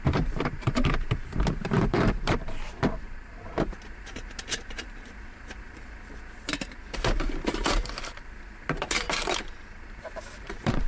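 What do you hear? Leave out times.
Handling noises: scattered clicks and knocks.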